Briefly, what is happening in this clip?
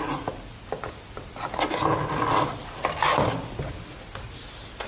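Hands handling a watch presentation box: card-lined insert surfaces rubbing and scraping, with a few light taps, as the inner compartment is opened and handled.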